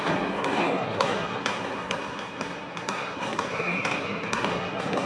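Hockey rink sounds during a stoppage: irregular sharp knocks and taps, with a referee's whistle held steady for about a second near the end.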